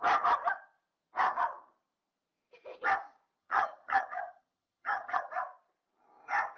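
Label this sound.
dog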